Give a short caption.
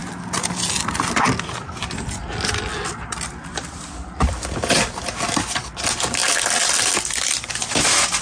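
Handling noises from working a pop-up camper shell and its gear: a string of knocks, clicks, rubs and scrapes.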